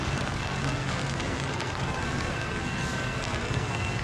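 Steady low rumble of a slowly approaching train's diesel locomotive, with an even hiss and two faint steady high tones over it.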